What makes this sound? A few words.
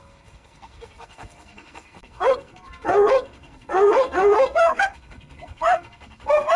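dog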